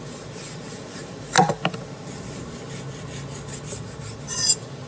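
Chef's knife cutting the peel off a pink grapefruit on a wooden chopping board: a sharp knock about one and a half seconds in, then a lighter one just after, and a short scrape near the end.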